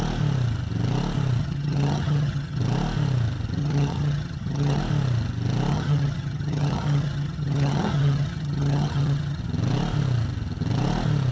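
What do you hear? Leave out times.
Kawasaki ER-6n's parallel-twin engine revving through a GPR 2-in-1 aftermarket exhaust.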